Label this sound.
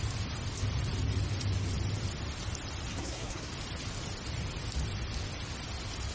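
rain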